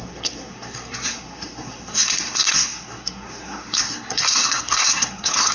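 Thin plastic water bottle crinkling and crackling as a macaque grips and handles it: scattered sharp clicks, thickening into dense crackly clusters from about halfway through.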